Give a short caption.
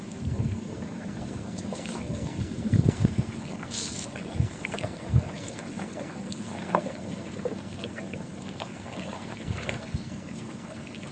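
Riverbank ambience: scattered low thumps and knocks from footsteps and handling of a fish net, over a faint steady low hum and trickling water.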